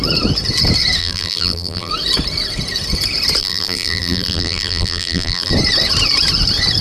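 Spinning reel being cranked to reel in a hooked fish: a high gear whine that wavers up and down in pitch as the handle turns.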